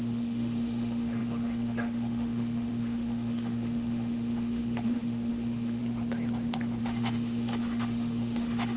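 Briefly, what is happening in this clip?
A steady low electrical hum.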